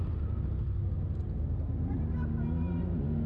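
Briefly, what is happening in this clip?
ATV engine running steadily at idle, with a man talking over it in the latter part.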